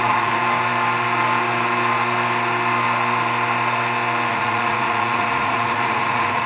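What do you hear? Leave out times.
Motor drive and gear train of a homemade ornamental lathe running steadily, a constant whine of several steady tones, while it drives a pen through an eccentric-cam pattern.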